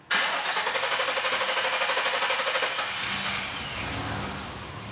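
Warm 7.4 L Vortec (L29) big-block V8 being cranked by its starter for about three seconds before it fires and settles into running. The long crank on a warm start is the hard-start fault typical of this engine, put down to leaking fuel injectors and fuel pressure regulator.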